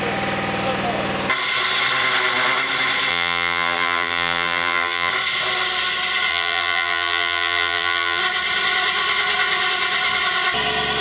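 Engine running with a low steady hum, then, after an abrupt cut about a second in, a core drill's steel core barrel grinding into stone with a steady, high-pitched grinding whine. Another abrupt cut comes near the end.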